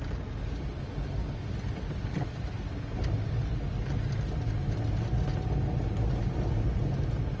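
Car engine and tyre noise heard from inside the cabin while driving: a steady low rumble that gets a little louder about three seconds in.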